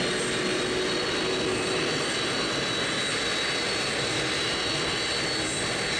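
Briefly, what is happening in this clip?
Boeing 747-400's General Electric CF6 turbofan engines running during pushback.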